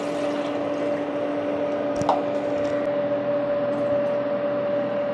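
Water poured from a plastic jug into a cooking pot, splashing as it fills, with a single knock about two seconds in. A steady low hum runs underneath.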